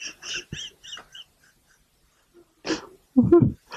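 A person's soft, breathy laughter: a quick run of about six unvoiced puffs in the first second and a half, with a short voiced sound a little before the end.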